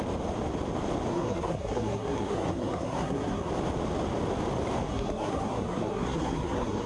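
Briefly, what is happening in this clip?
Steady wind noise rushing over the camera microphone of a motorcycle at motorway speed, mixed with road and traffic noise.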